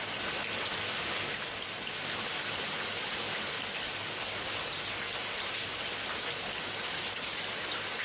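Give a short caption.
Steady rain falling on broad leaves and wet stone steps, with many single drops striking close by.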